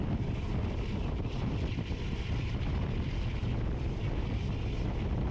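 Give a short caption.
Passenger train running at high speed: a steady, loud rumble of wheels on the rails mixed with a rush of air, with no let-up.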